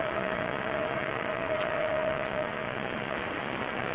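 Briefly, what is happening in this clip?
Steady hiss of a standing DB class 03.10 steam locomotive, 03 1010.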